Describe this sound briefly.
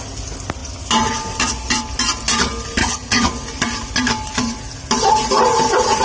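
Minced garlic sizzling in hot oil in a metal wok, sautéing, while a metal spatula stirs and scrapes against the wok with repeated clicks and metallic scrapes.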